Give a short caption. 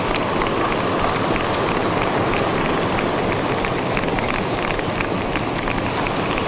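Steady rushing noise with scattered small crackles and ticks throughout, a rain-like ambience.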